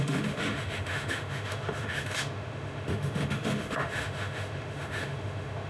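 Kitchen knife slicing bamboo shoots on a wooden cutting board. A run of quick, light cuts fills the first couple of seconds, then a few more follow, the sharpest about four seconds in.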